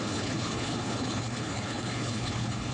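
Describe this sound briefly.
Yanmar YWH1400A combine baler running in the field as it cuts and bales feed rice.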